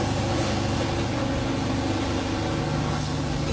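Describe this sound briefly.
Diesel engine of a coal-hauling road train, a prime mover pulling four dump trailers, running steadily as the rig drives past.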